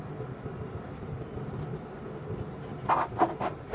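A thin wooden board rubbing and scraping on a tabletop as it is shifted by hand, with a few short scrapes near the end after a faint, quiet stretch.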